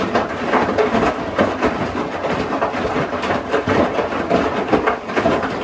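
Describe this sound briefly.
Hoover Dynamic front-loading washing machine in its wash phase: the drum tumbling wet laundry, with water sloshing and clothes flopping in an irregular patter.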